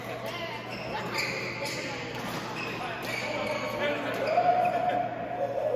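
Sports shoes squeaking sharply and repeatedly on a badminton court floor in a large echoing hall, with people's voices; a voice is loudest near the end.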